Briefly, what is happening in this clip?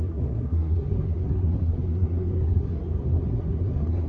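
Cabin noise of a Bombardier CRJ900 at takeoff and initial climb: its rear-mounted General Electric CF34 turbofans at high thrust give a steady low rumble with a held hum above it.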